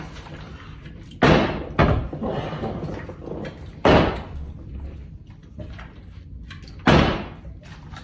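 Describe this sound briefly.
A plastic water bottle being flipped and landing on a table.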